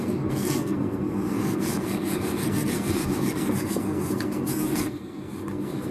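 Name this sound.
scrubbing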